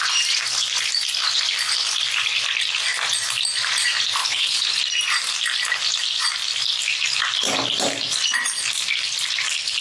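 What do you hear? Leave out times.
Chopped onion, green chilli and ginger-garlic paste sizzling in hot oil in a kadhai, a steady crackling fry.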